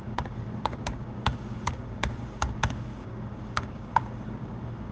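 Typing on a late-2016 MacBook Pro's butterfly keyboard: about ten short, sharp key clicks at an uneven pace, stopping near the end.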